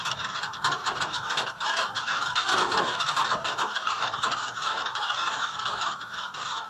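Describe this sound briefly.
Heavy rain falling during a thunderstorm: a steady hiss dense with fine ticking drops.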